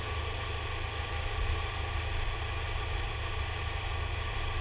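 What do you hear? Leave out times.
BMW K1300S inline-four engine running at a steady cruise, with wind rumble on the fairing-mounted microphone.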